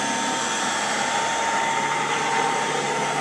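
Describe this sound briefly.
1930s Kenmore Automatic upright vacuum cleaner running steadily over carpet, its motor giving a constant whine over an even rushing of air.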